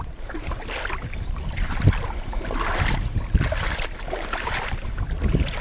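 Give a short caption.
Shallow water splashing and sloshing irregularly as a large fish is held by the jaw and moves in the water at the shore, with wind noise on the microphone.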